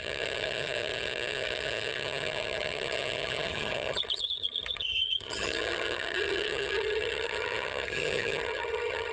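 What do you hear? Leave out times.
Electric go-kart motor whining under way.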